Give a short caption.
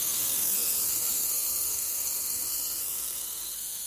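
CNC plasma torch cutting through 26 mm steel plate: a loud, steady hiss of the cutting jet.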